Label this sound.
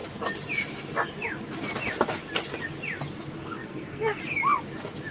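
birds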